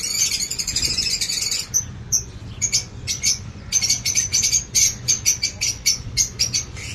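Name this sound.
lovebird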